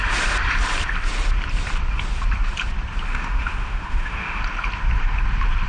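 Wind buffeting the microphone in a low rumble, with small waves lapping and trickling in shallow seawater, giving scattered little splashes and drips.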